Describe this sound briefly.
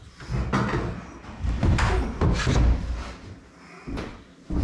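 Solid pine worktop being shoved and knocked into position on wooden base cabinets.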